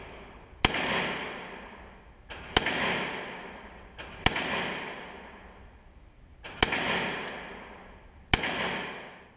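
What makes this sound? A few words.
gunshot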